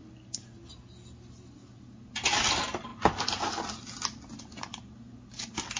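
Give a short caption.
A clear plastic bag of small kit parts and plastic sprues being handled: crinkling rustles and a few light clicks.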